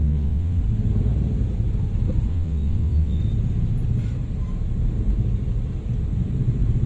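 Steady low rumble of slow street traffic, heard from inside a vehicle's cabin, with motorcycles and tricycles close alongside.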